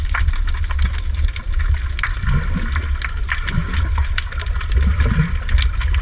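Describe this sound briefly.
Water noise heard underwater through a waterproof camera held below the surface: a steady, muffled low rumble of moving water.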